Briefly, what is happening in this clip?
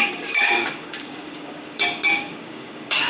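A steel ladle stirring curry in an aluminium pressure cooker, knocking and scraping against the pot's side with about five sharp metallic clinks.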